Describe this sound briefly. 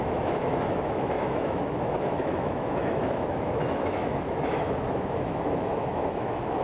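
A JR Freight high-speed freight train running past at speed: a steady rumble of its wagons on the track with scattered clicks of wheels over the rails.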